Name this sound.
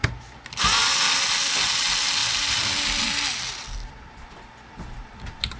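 drill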